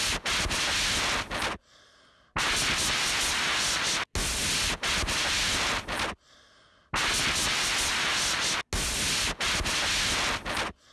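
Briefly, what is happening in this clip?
Loud hissing static, like an untuned radio.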